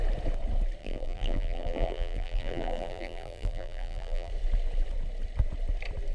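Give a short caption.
Muffled underwater water noise against an action camera's housing, a steady low rumble with a few scattered ticks.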